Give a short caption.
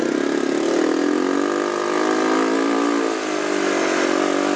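Snowmobile engine running hard at speed.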